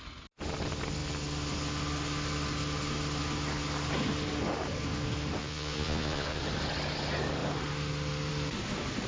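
Motorboat engine running steadily under way, with wind buffeting the microphone and water rushing past. The engine's steady hum stops about eight and a half seconds in while the wind and water noise carries on.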